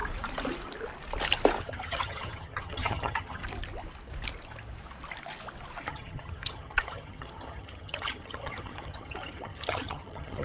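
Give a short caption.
Paddling a Wilderness Systems Pungo kayak: water trickling and dripping off the paddle blades and lapping against the hull, with scattered small splashes at irregular intervals.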